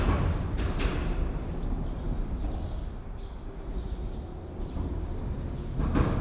縣道156, 鹿場里, Xiluo Township - Under the highway
Under the highway, Traffic sound, sound of birds